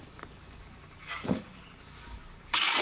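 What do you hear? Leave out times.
A long-handled shovel scooping and tossing sandy soil to backfill around a plastic septic tank.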